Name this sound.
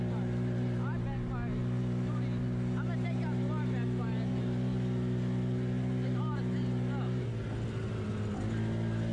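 UTV engine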